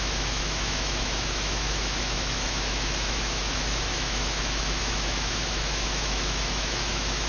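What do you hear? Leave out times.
Welding arcs hissing steadily and evenly, with a steady low hum underneath.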